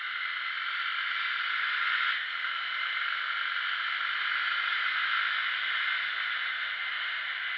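Wind rushing over the microphone of a motorcycle riding at speed, a steady hiss that swells as the bike gathers speed, with a brief dip about two seconds in.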